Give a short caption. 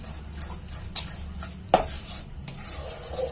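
A steel spoon stirs thick, reduced milk in a stainless steel pan, scraping along the metal with irregular sharp clinks of spoon on pan. The milk is being kept moving on a low flame so that it does not stick while it thickens into palkova.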